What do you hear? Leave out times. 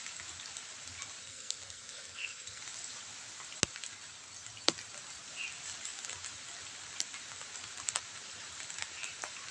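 Light drizzle falling steadily: an even hiss of rain with frequent sharp drips as drops hit the wet ground and leaves close by.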